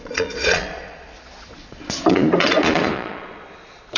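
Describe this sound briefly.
Metal clanks and scraping from the breech of a Moffatt 12-pounder breechloading cannon as a steel cartridge case is pushed in and the breech is worked with its hand lever.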